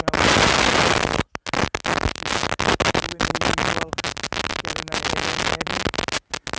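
Loud crackling, hissing noise from a faulty, partly unplugged microphone connection, cutting out to silence several times for split seconds.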